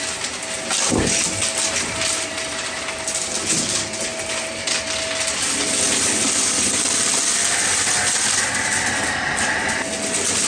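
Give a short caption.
Shark cordless stick vacuum running over carpet, its motor whine steady while small hard debris rattles and clatters up through the floor head and tube.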